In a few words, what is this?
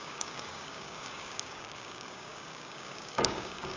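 case latch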